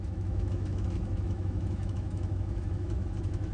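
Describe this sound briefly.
Steady engine drone and road rumble inside a highway coach cruising on an expressway.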